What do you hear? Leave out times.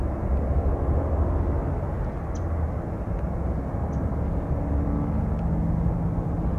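Airbus A330neo airliner on final approach, its Rolls-Royce Trent 7000 engines a steady distant low rumble.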